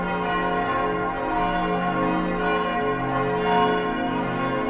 Backyard, Mannheim, Deutschland - Churchbells
Sound of the Bells of the Jesuit Church recorded in a backyard close by. Recorded with a Sound Devices 702 field recorder and a modified Crown - SASS setup incorporating two Sennheiser mkh 20 microphones.